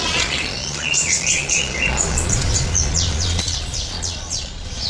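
Many caged songbirds chirping: a busy run of short, high, falling chirps, over a low rumble that swells for a second or so in the middle.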